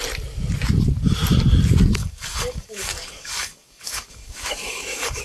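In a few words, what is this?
voices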